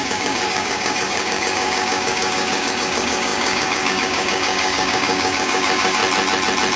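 A steady, fast, machine-like rattling pulse with a held tone running through it, growing slightly louder in the second half.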